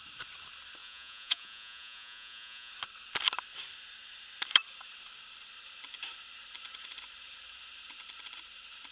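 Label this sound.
clicks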